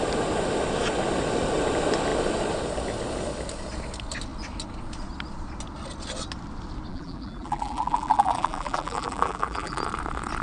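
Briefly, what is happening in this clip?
Gas canister stove burner hissing under a pot of water.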